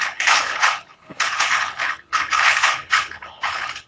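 Batter-coated potato chops frying in hot oil in a wok, the oil sizzling and crackling in a series of short bursts with brief gaps between them.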